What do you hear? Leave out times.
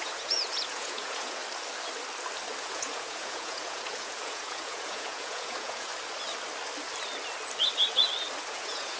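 Birds chirping now and then over a steady rushing hiss.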